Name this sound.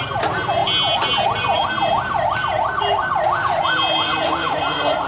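siren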